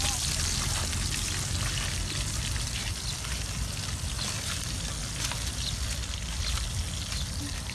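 Whole fish frying in oil in a metal wok over a wood fire: a steady sizzling hiss with scattered small pops.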